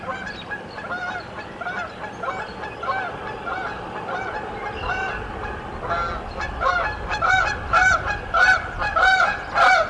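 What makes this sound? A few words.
goose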